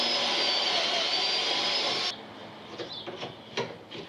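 Ridgid cordless drill boring a dowel hole into the edge of a white oak board through a doweling jig, running steadily with a high motor whine, then stopping suddenly about two seconds in. A few light clicks and taps follow as the jig's clamp is handled.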